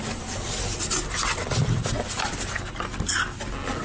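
Cardboard packaging scraping and rustling as an inner box is slid out of its outer box and its flaps opened: a run of short, scratchy rubs and small knocks.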